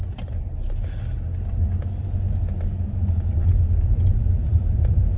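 Car driving on a road: a steady low rumble of engine and road noise, growing a little louder in the second half.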